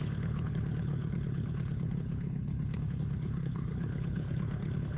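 Boat's outboard motor running steadily at low trolling speed, about 3 km/h, a constant low drone.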